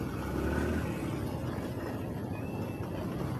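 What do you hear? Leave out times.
Small motorcycle engine running at low speed in slow city traffic, a steady low rumble mixed with the engines of nearby motorcycle tricycles and cars.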